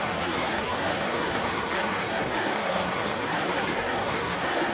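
Steady, loud rig machinery noise: an even rushing hiss with a low engine hum running under it.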